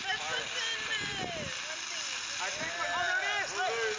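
Several onlookers' voices and excited exclamations overlapping, over a steady hiss from a thermite reaction burning in a clay pot.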